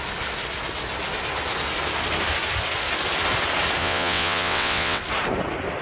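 Steady hiss of a small Category 1 ground firework burning and spraying sparks, with no bangs. The sound dips briefly a little over four and a half seconds in and then goes on with less of its sharp top edge.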